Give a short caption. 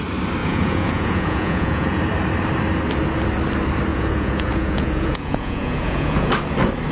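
Diesel engines of heavy hydraulic excavators running steadily under load, with scattered metallic clanks and knocks from the machines working in mud and water.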